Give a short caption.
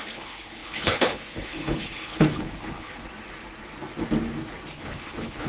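Kitchen tap running into a stainless steel sink while dishes are rinsed, with the knocks and clinks of crockery against the sink.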